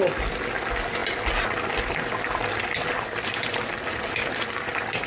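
Vegetables in coconut milk simmering and bubbling while a wooden spatula stirs them in a metal wok, with a few light clicks of the spatula against the pan.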